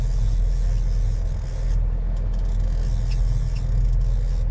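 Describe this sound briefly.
Fishing boat's engine running steadily under way, a loud low drone.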